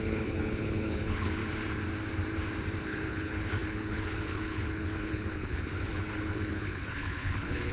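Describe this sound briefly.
Motorcycle engine running at a steady cruising speed, heard from on board with wind rushing over the microphone.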